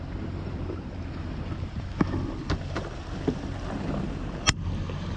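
A boat's motor running steadily with a low hum. Several short sharp knocks come from about halfway through, the loudest near the end.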